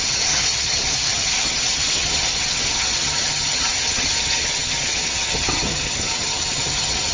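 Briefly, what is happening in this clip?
Automatic pencil sharpener assembly machine running: a steady mechanical whir and hum with a constant high hiss and a few steady tones.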